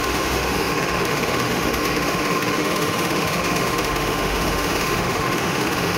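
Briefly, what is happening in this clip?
Film projector running: a steady, rapid mechanical clatter with a constant hum.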